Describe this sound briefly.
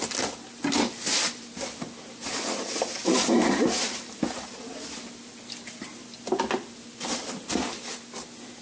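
Plastic bubble-wrap packaging rustling and crinkling as paint cans are unwrapped and lifted out of a cardboard box, with a few light knocks of the cans being handled.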